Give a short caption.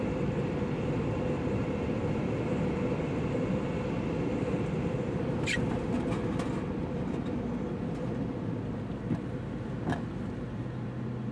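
Steady road and engine noise heard inside a moving car.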